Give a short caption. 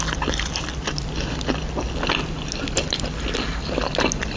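Close-miked chewing and biting of thick jajangmyeon noodles in black bean sauce: a steady run of small wet clicks and crackles from the mouth.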